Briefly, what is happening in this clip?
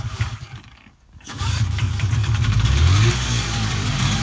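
1979 Ski-Doo Citation 300 snowmobile's two-stroke engine being pull-started cold: two pulls on the recoil starter that don't keep it running.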